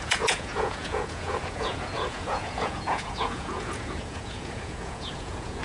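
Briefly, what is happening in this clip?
Six-week-old golden retriever puppies whimpering faintly now and then.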